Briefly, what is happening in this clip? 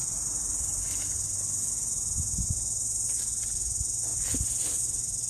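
Steady high-pitched insect chorus that runs on without a break, with a few faint taps in the foreground.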